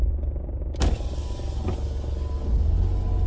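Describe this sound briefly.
Car being driven slowly, heard from inside the cabin: a steady low engine and road rumble.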